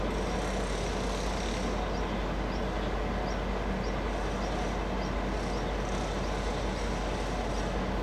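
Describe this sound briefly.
Steady hum and whir of a TEMU2000 Puyuma tilting electric multiple unit standing at a platform, its onboard equipment running while stationary, with faint short high chirps scattered over it.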